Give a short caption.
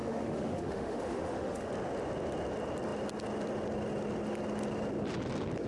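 Steady wind rush over the microphone mixed with the engine and road noise of a 2007 Triumph Sprint ST 1050, a three-cylinder sport-tourer, cruising at road speed on wet tarmac.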